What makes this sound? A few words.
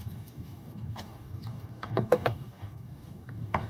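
room tone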